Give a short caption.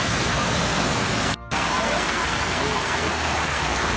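Muddy floodwater rushing over and along a washed-out asphalt road, a steady even rush.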